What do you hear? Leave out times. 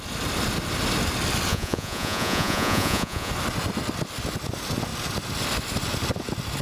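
Car driving at night, with a steady rush of road and tyre noise heard from inside the vehicle.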